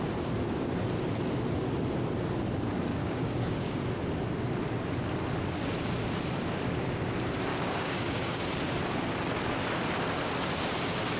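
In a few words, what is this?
ship wash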